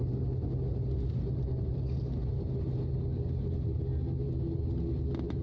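Jet airliner heard from inside the cabin during the landing roll: a loud, steady, deep rumble of the engines and wheels on the runway.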